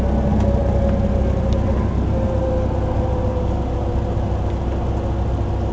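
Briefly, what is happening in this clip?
Single-engine high-wing light aircraft's piston engine and propeller running steadily as it rolls down the runway, heard inside the cabin as a low drone.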